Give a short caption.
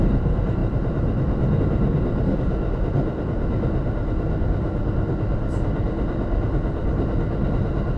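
Electric train running at speed, heard from inside its rear cab.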